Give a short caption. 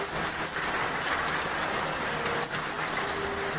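A hummingbird singing in steady rain.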